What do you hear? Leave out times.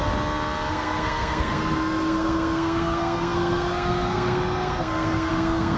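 Suzuki GSX-R1000 inline-four engine at full throttle.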